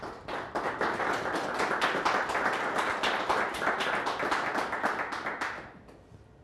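An audience applauding: a few scattered claps, swelling to steady applause about half a second in, then dying away a second or so before the end.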